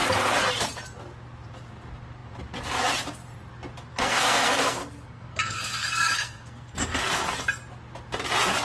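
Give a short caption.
Small loose metal scrap and screws being gathered up by hand from the floor.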